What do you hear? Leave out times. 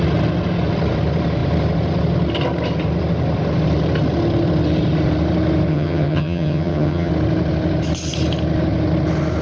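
Tracked hydraulic excavator's diesel engine running loud and steady.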